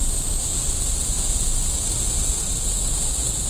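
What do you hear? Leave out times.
Steady, high-pitched chorus of insects buzzing without a break, with a low rumble underneath.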